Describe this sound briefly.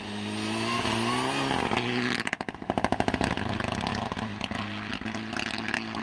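Mitsubishi Lancer Evolution rally car's turbocharged four-cylinder engine revving hard as it goes by.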